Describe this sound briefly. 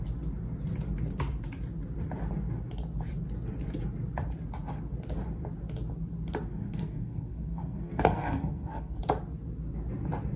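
Typing on a computer keyboard: irregular keystrokes in short runs and pauses, over a steady low hum.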